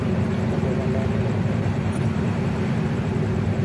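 Steady low rumble of a large passenger ship's diesel engines running as it gets under way from the quay after casting off, with a faint steady hum over it.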